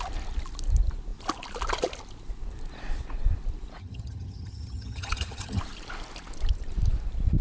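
Water splashing as a hooked crucian carp thrashes at the surface and is scooped into a landing net, in several short splashes. Near the end the net is lifted out of the water, with dripping and a low rumble.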